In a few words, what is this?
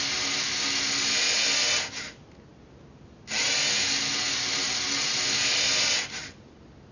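toy motor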